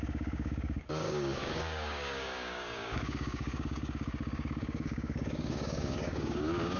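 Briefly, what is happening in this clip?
Enduro dirt bike engines at close range.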